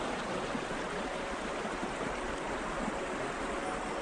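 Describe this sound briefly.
Shallow river water rushing steadily over stones and rocks, close to the microphone.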